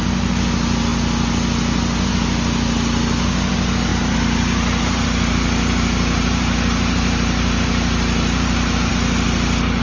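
Pressure washer's engine and pump running steadily while a General Pump soap shooter sprays a long jet of soap, a steady hiss over the engine's hum. Near the end the hiss drops away and the engine note changes.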